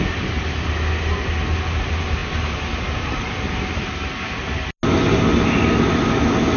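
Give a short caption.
Jakarta KRL Commuter Line electric multiple-unit train moving along the platform.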